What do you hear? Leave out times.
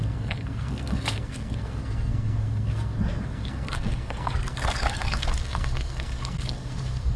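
Water splashing and dribbling as leafy vegetables are rinsed in a metal basin and lifted out.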